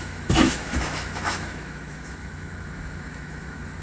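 Mostly near silence, with two faint, short rustles or taps about half a second and a second in as a ribbon korker bow is handled and set down on a cutting mat.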